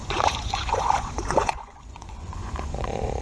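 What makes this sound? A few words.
fish splashing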